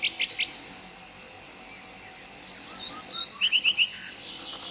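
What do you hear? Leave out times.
Forest ambience.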